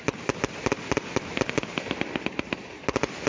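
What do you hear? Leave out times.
Fireworks display: a dense barrage of rapid bangs and crackling from aerial shells and crackling stars.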